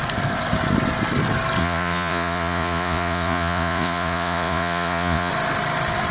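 Small kicker outboard motor running steadily on a fishing boat, a continuous hum with a thin steady whine, over water washing at the stern.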